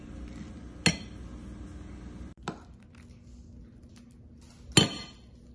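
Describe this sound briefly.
A metal spoon clinking against a ceramic plate while stirring and scooping a soft mixture.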